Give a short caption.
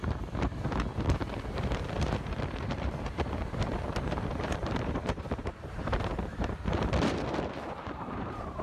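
Wind rushing over the microphone of a moving two-wheeler, with its engine running underneath and the engine note rising and falling at times.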